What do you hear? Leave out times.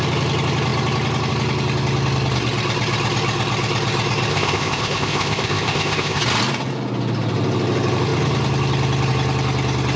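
Chevy 6.0-litre LS V8 running loud on an engine stand through open exhaust, just after its first start on a standalone wiring harness.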